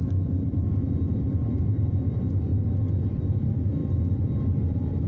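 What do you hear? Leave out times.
Airbus A321 jet engines at takeoff thrust heard from inside the cabin: a loud, steady roar with a deep rumble through the takeoff and initial climb.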